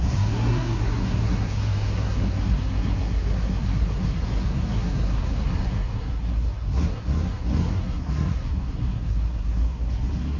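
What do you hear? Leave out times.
Scattered clicks and knocks as a floor jack is worked and lowered.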